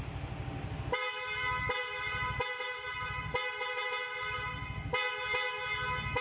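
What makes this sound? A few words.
scooter horn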